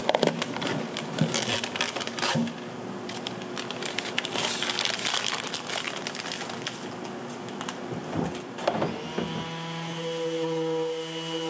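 Brittle old paper drawer liner being peeled up and crumpled by hand, a crisp crackling and crinkling with small tearing sounds. Near the end a steady hum comes in.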